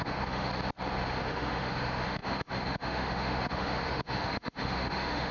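A large engine running steadily at idle, with a thin steady high whine over it. The sound cuts out for a split second several times.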